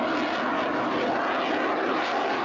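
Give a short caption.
Saab JAS 39C Gripen fighter's single Volvo RM12 afterburning turbofan roaring loudly and steadily as the jet manoeuvres overhead.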